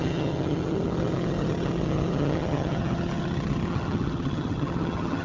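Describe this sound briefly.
Husqvarna FE250 four-stroke single-cylinder enduro engine running steadily under the rider.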